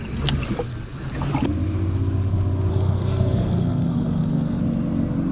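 A boat motor running, a steady hum that comes in about one and a half seconds in with a slowly drifting pitch. A few light clicks come just before it.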